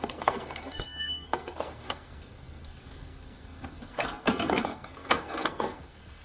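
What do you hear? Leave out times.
Two spells of clattering and clinking from hard objects being handled and knocked together.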